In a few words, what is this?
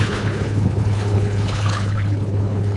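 waves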